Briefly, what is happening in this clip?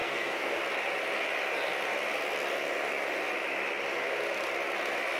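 Two motorcycles circling the vertical plank wall of a well-of-death drum, their engines running loud and steady without letting up.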